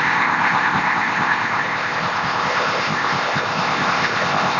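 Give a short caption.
McCormick-Deering 10-inch Type D feed grinder running under load, grinding shelled yellow corn into coarse meal: a steady, dense grinding noise. The English Iron Works 5x6 steam engine that drives it by a flat belt runs alongside.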